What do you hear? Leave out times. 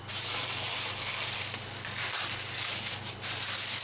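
Plastic wrapping crinkling and rustling as hands handle and open a wrapped package of meat, in irregular crackly bursts.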